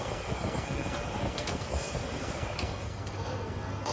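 High-flame gas wok burner under a wok of boiling seafood broth, giving a steady rush, with a metal ladle knocking on the wok a few times and once more sharply as the wok is tipped to pour.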